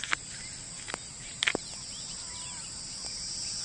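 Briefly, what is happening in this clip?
Steady high-pitched chirring of insects in the open countryside.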